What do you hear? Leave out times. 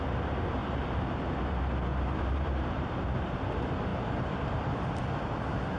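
Steady road-traffic noise from a highway interchange: a continuous wash of tyre and engine sound from passing cars and trucks.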